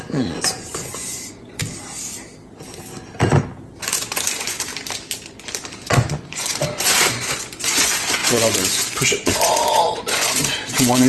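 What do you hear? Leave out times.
A spatula scraping and knocking against a stainless steel mixing bowl while cream cheese icing is scraped into a plastic bag, with the bag crinkling. A few sharp knocks stand out.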